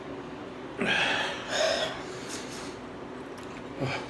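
A man eating very spicy noodles takes two quick, noisy breaths about a second in, a reaction to the chilli heat, with a faint mouth sound near the end.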